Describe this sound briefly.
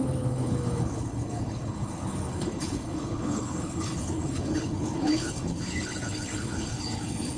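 Ganz tram running on its rails, heard from the driver's cab: a steady rumble of wheels and motors with a low hum, and thin high wheel squeal in stretches as it takes curves.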